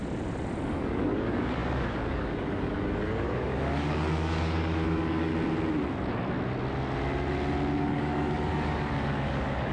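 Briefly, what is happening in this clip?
Paramotor engine and propeller in flight.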